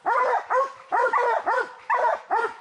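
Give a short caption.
A pack of bear hounds barking steadily up a tree, baying a treed black bear.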